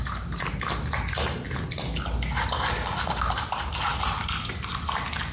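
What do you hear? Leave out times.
Himalayan marmot biting and chewing into a slice of watermelon: a rapid, nearly continuous stream of small bites.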